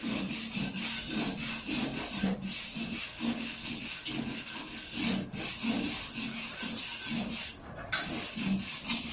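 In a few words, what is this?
chipping hammer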